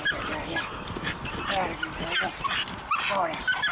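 Pit bull puppy whining and yipping in a rapid string of short, high calls while straining at her harness, the sound of a young dog in a high prey-drive state, going bonkers for the prey.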